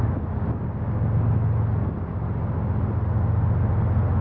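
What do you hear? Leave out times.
Freight train of loaded tank cars rolling past, a loud rushing of steel wheels on rail.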